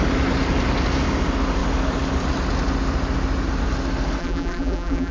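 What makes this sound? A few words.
construction machinery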